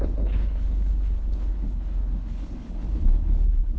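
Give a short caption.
Handling noises in the cabin, clicks and key jangles.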